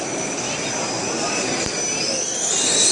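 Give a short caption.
Small electric motor of a solar-powered remote-control race car whining as it runs past.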